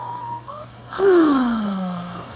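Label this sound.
owl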